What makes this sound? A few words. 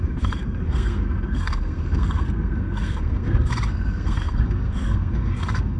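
fishing reel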